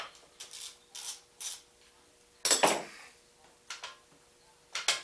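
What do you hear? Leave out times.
About eight irregular clinks and knocks of hard objects being handled.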